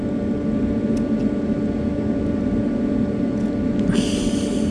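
Small sewing scissors picking at the paper wrapping inside a fabric-sheathed cable: a few faint clicks, then a brief scratchy rustle near the end, over a steady background hum.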